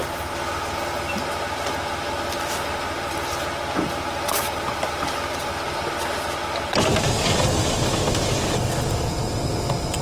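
A car engine running, coming in suddenly about six and a half seconds in and louder than what went before. Before it there is a quieter steady background with a few faint clicks.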